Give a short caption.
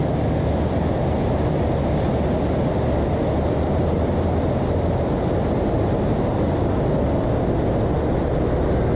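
Steady loud rushing roar of a swollen, fast-flowing river in flood. Motor traffic runs along the road beside it.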